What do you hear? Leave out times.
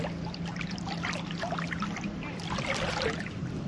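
Water sloshing and trickling along a sailboat's hull, over a low steady hum.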